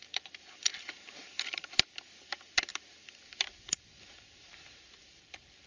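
Scoped bolt-action rifle being handled and loaded: a run of short, sharp metallic clicks from the bolt and magazine over about four seconds, the loudest a little past one and a half seconds in.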